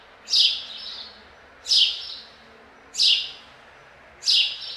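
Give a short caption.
A sparrow chirping.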